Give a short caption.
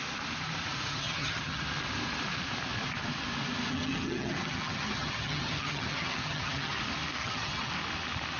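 Steady running and road noise of a moving vehicle.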